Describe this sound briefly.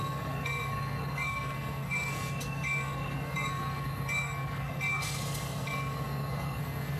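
Diesel locomotives running with a steady low drone.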